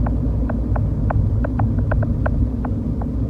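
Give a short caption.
Car driving along a street, heard from inside the cabin: a steady low rumble of engine and tyres on the road, with many small irregular ticks and clicks.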